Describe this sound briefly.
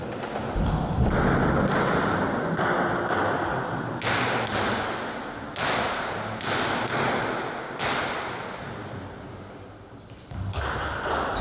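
Table tennis rally: the celluloid ball clicking off bats and the table in quick alternation, echoing in a large hall. After a short lull come a few sharp louder impacts.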